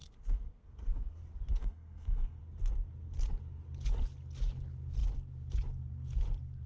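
Footsteps of a person walking in boots along a muddy, leaf-strewn path, about two steps a second, each step a thump with a crunch of dry leaves.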